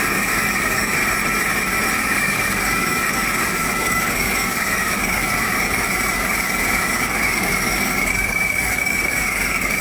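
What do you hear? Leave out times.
Allis Chalmers 670T 426-cubic-inch turbocharged diesel in a 100 kW generator set, running steadily just after a cold start, with a steady high whine over the engine. The engine is still clearing water after being submerged.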